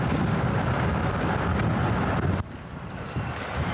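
Class 47 diesel locomotive's Sulzer engine running as it moves past, under heavy wind rumble on the camcorder microphone. The rumble drops sharply about two-thirds of the way through.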